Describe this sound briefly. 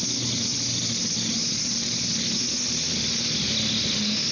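Superstock pulling tractor's engine running flat out down the track under load, with a loud high whistle over the engine note that rises late in the run.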